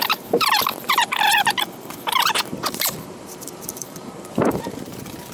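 A plastic hand brush sweeping granular floor absorbent, clumped with spilled coolant, across concrete into a dustpan, in a run of short scratchy strokes. There is a pause of about a second and a half before the last strokes near the end.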